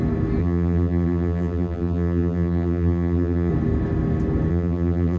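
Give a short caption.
Airbus A320 twin IAE V2500 turbofan engines at climb thrust, heard from inside the cabin over the wing: a loud, steady rush of engine and airflow noise with several steady droning tones.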